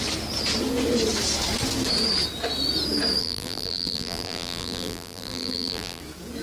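Domestic pigeons cooing over and over, low rolling coos one after another, with small birds chirping high above them.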